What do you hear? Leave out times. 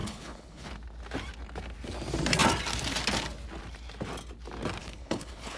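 Pieces of scrap metal being handled and set down: a run of irregular thunks and knocks.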